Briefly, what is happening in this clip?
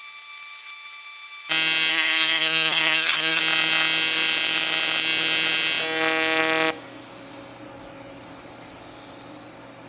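A few sharp metal clicks as a V-band clamp is fitted.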